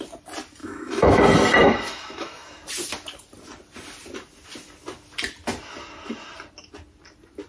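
A china plate set down on a worktop with a clatter about a second in, followed by soft clicks and mouth sounds of chewing a hash brown fry.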